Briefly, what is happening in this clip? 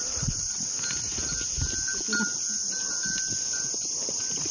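Goats licking and nibbling salt off stones and grass.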